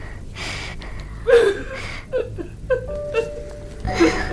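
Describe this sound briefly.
Wordless vocal sounds: a series of short, breathy gasps and huffs with brief whimper-like voiced blips in between.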